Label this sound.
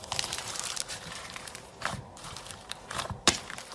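slime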